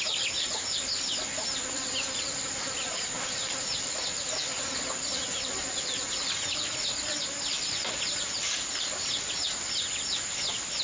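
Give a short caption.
Outdoor ambience.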